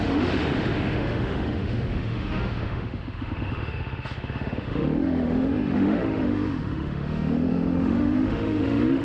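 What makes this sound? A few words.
dirt bike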